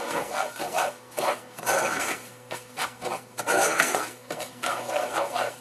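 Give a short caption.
Wooden spoon stirring and scraping a grainy mix of melted butter and sugar around a nonstick saucepan, in quick irregular rasping strokes.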